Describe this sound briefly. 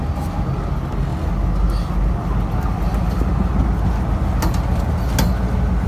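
Steady low rumble of a fishing boat's engine, mixed with wind on the open deck, with a few sharp clicks and knocks as a wire crab pot is handled at the rail.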